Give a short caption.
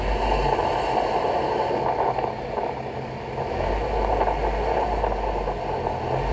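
Steady engine and road noise heard from inside the cab of a large vehicle driving along a road, with a rumble that rises and falls.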